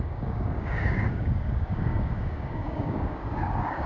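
Wind buffeting an action camera's microphone with tyre rumble from a BMX bike rolling fast downhill, a steady low rushing noise.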